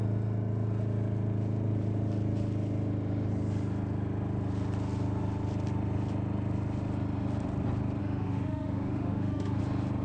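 The two-cylinder Kubota Z482 diesel of an Aixam microcar, heard from inside the cabin, running at a steady engine speed while the car drives. The engine's throttle limiter has been removed so it can make its full 9.9 kW.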